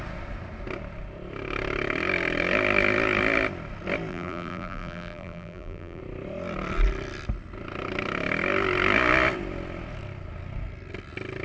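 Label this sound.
dirt bike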